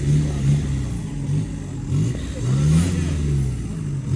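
Off-road 4x4's engine revved up and down in a series of short throttle blips, about one every second, with the biggest rise about three seconds in.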